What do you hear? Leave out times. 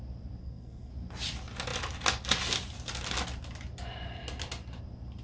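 Parchment paper crinkling and rustling in irregular bursts as it is handled, with scattered small clicks, over a steady low hum.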